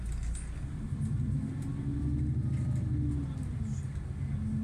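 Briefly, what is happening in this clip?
Inside a moving VDL Citea city bus: steady low drivetrain rumble and road noise.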